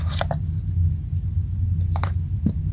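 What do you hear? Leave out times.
Handling noise of a new smartphone and its cardboard packaging: irregular scratches, rustles and small clicks of fingers on glass, plastic and card, over a steady low hum.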